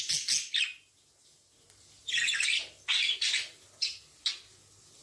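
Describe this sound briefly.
Budgerigar chattering and warbling in repeated bursts of rapid, buzzy chirps with short pauses between them.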